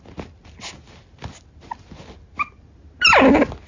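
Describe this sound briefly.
Six-week-old Shih Tzu puppy whimpering: a few faint short whines early.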